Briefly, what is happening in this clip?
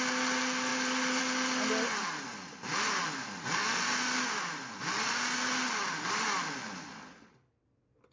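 Ninja Professional countertop blender with a single-serve cup blending pancake batter. The motor runs steadily.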